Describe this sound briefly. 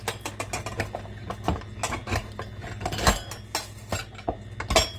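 Hand-cranked stainless-steel food mill straining tomatoes: its blade scrapes and clicks irregularly against the perforated disc and bowl as the crank is turned.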